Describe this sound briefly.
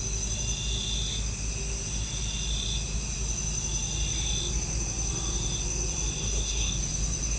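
Amazon rainforest insects.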